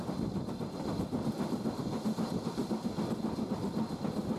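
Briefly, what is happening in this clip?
Steam train hauled by a BR Standard Class 4 2-6-4T tank locomotive running steadily along the line, a continuous rumble of wheels on rails heard from the carriage just behind the engine.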